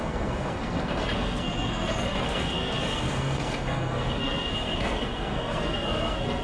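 Steady rumble of city street traffic, with a high steady whine that comes in twice for a few seconds.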